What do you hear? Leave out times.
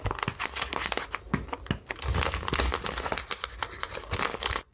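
Paper blind bags being handled and torn open by hand: dense crinkling, rustling and ripping of paper.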